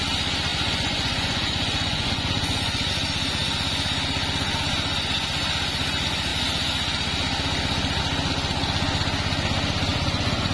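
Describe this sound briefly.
Engine-driven mobile bandsaw mill running steadily while its blade rips a length of sengon wood.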